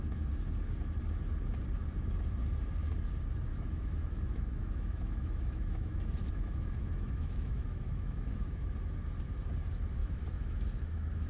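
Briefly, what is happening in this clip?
A car running, a steady low rumble of engine and road noise.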